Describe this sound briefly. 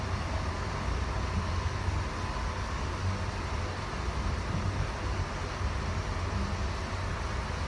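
Steady low rumble of a Siemens U2 light rail car running along the track, heard from inside the passenger cabin, with a faint steady whine above it.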